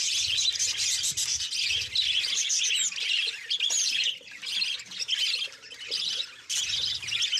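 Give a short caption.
A flock of budgerigars chattering continuously with dense, rapid chirps and squawks.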